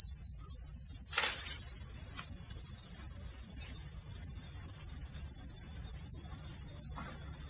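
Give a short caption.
Steady, high-pitched chorus of insects droning without a break, with no pauses in the buzzing.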